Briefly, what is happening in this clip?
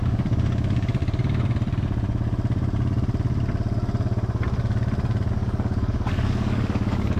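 ATV engine running steadily under way, its note shifting slightly in pitch.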